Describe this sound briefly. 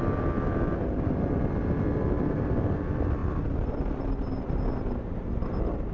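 Bajaj Dominar 400's single-cylinder engine pulling hard at full throttle, its pitch climbing through the gears and dropping back at each upshift, over heavy wind rush on the microphone at highway speed.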